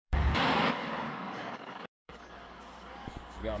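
Livestream audio breaking up while a split-screen call connects: it cuts to dead silence three times, with a short loud rush of noise between the gaps, then a new feed comes in carrying a low steady hum, with a voice starting near the end.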